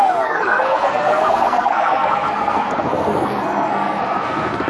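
Police car sirens sounding together. One wails in long falling and rising sweeps while another yelps in a fast, rapid warble.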